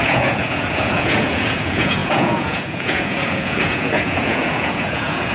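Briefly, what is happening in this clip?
Open freight wagons of a passing goods train rolling by on the rails.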